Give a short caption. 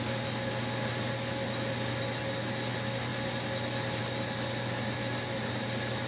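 Metal lathe running steadily, its chuck spinning a small brass workpiece.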